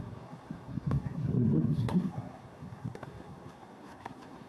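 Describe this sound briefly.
A tennis ball struck by rackets and bouncing on the court during a rally.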